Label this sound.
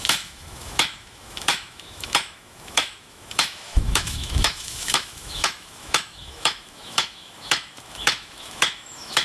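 hammer on anvil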